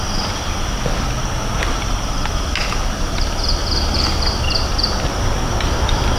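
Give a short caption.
Night insects chirring steadily at a high pitch.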